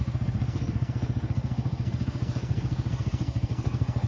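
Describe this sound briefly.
Engine of a moving vehicle running steadily at cruising speed.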